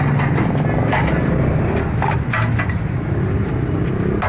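Steel plates clinking a few times as they are set on a metal serving tray, over a steady low rumble of street traffic.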